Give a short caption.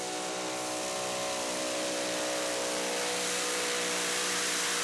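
Competition pulling tractor's engine at full throttle during a pull.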